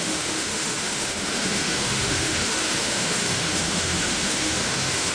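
Shower running: a steady hiss of water spray.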